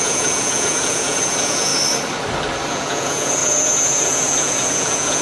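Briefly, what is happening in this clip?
FEMCO HL-35 slant-bed CNC lathe running, its tool cutting radiuses into a nylon part dry, without coolant.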